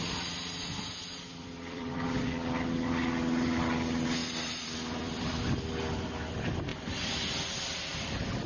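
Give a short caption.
Narrow-gauge steam locomotive standing in steam: repeated bursts of steam hissing over a steady low tone.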